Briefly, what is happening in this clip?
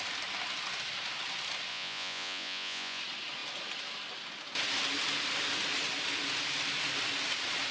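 Model trains running on a layout.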